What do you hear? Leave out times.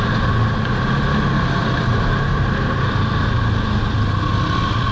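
Polaris Sportsman ATV engine running at a steady speed while riding along a dirt trail.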